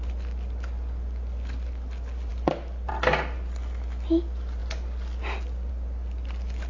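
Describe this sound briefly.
Kitchen scissors snipping the string net around a piece of braised pork belly, and plastic-gloved fingers pulling the net off: a few scattered snips and rustles over a steady low hum.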